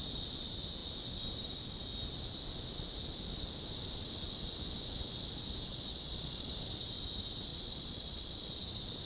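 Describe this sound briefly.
Rainforest insect chorus.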